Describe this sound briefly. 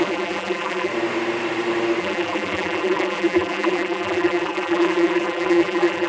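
1949 General Electric RA-949 portable dishwasher running a cycle with its lid closed: a steady, unbroken motor hum with one strong constant tone over an even wash of noise.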